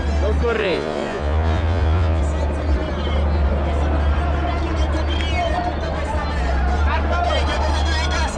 via Labicana
Rome Riot
The explosions are provoked by demostrants' homemade bombs
Rome, Italy